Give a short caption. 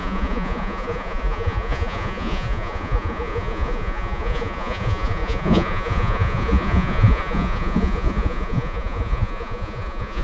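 Wind buffeting the microphone of a camera riding on a moving bicycle, a gusty rumble that surges and eases, over a steady hum of riding along the street.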